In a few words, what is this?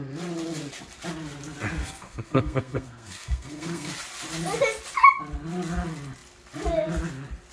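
dog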